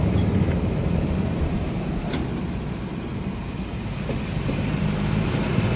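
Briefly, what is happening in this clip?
Vehicle engines idling steadily.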